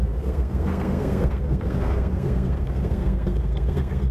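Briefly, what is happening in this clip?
Volkswagen Baja Bug engine driven hard on a dirt trail, with a heavy deep rumble and a rapid crackle.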